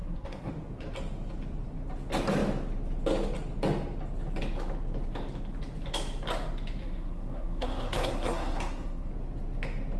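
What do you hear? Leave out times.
Scattered clicks, knocks and rattles from hands working a petrol lawnmower's handle and control cables.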